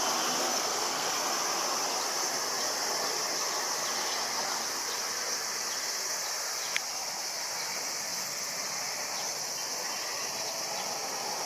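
Steady high-pitched insect drone, with the faint distant rush of a climbing Embraer regional jet's turbofan engines underneath, easing slightly; a single sharp click about six and a half seconds in.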